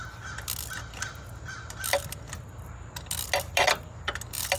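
A few sharp metallic clicks and clinks from a socket and extension being worked onto a spark plug in the engine bay, over a low steady hum.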